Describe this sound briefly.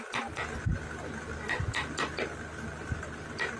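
Wooden mallet tapping a carving chisel into hardwood.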